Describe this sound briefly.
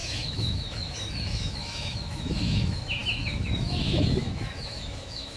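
Small birds chirping: a long, fast run of short high chirps repeating through, with a few lower paired notes now and then.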